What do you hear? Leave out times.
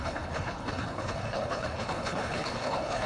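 Skateboard wheels rolling on a concrete sidewalk with a steady rumble, clacking over the joints.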